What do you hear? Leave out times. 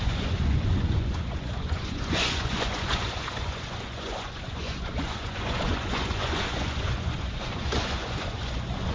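Wind buffeting the microphone over the wash and slap of choppy sea water alongside a boat.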